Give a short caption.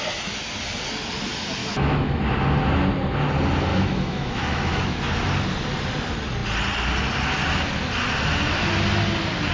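Gaocheng GC-RS3 2300 W electric pressure washer at work.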